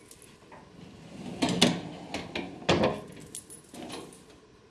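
Storage drawers being handled: a few knocks and rattles as a drawer is shut and another pulled open, the loudest about two and three seconds in.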